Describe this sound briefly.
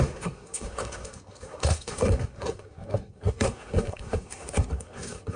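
A taped cardboard box being opened by hand: irregular scratching, picking and tearing at the packing tape, with knocks against the cardboard.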